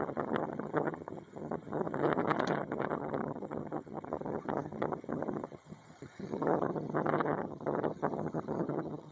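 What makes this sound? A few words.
wind noise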